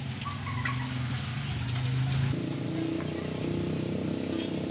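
A motor vehicle's engine running, its pitch stepping up sharply about halfway through, over a steady hiss of rain.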